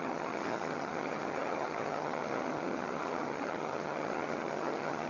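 Mountain river rushing over boulders in a rapid: a loud, steady rush of white water.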